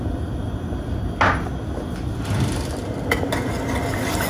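A single sharp clink against a stainless steel pan about one and a half seconds in, then a wire whisk stirring cocoa powder into milk in the pan, with a few light metallic ticks of the whisk on the pan.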